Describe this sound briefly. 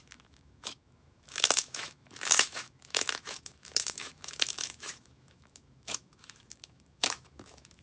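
Thick clear slime loaded with foam beads and fishbowl beads being stretched, folded and pressed by hand, giving irregular sharp clicks and crunchy pops in quick clusters.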